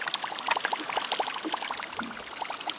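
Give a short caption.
Small waves lapping and gurgling against an aluminium boat hull.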